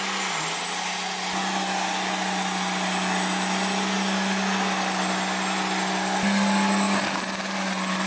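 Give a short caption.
A first-generation Dodge Ram's Cummins diesel held at high revs during a burnout, its pitch wavering as the rear tyres spin on the pavement.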